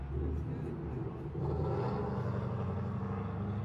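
Motor vehicle engine running with road traffic noise, a steady low rumble that swells about one and a half seconds in.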